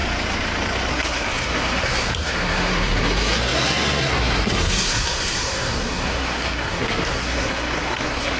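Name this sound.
4WD vehicle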